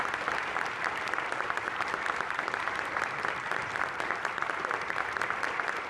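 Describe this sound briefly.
Audience applauding.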